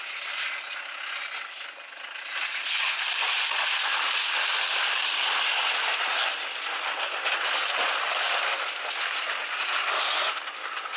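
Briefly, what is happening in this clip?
Land Rover 90 pickup driving off-road through mud: engine under load and tyres churning.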